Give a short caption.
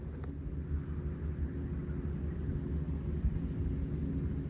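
Steady low engine drone with a rumble on the microphone.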